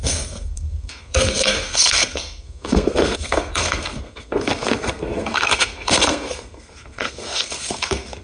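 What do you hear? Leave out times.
Cardboard shipping box being opened and unpacked: irregular tearing, crinkling and rustling of cardboard and packaging, with several sharp taps and knocks as sheet-mask packets and boxes are handled and set down.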